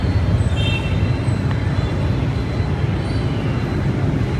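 Steady low rumble of outdoor street background noise, picked up by a phone microphone, with no distinct event standing out.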